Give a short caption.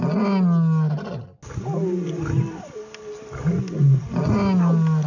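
A lion growling and snarling amid the calls of a clan of spotted hyenas in a fight.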